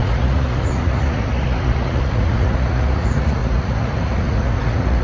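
A steady low mechanical hum, like a vehicle engine idling, over faint outdoor background noise.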